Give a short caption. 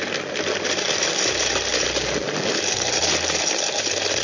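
Hamilton Beach Professional juicer mixer grinder running, grinding whole dried turmeric in its jar.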